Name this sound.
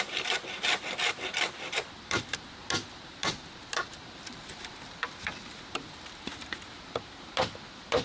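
saw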